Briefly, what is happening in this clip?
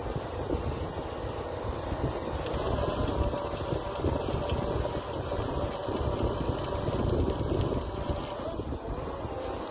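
Truck-mounted borewell drilling rig's engine running steadily, with gusty wind rumbling on the microphone.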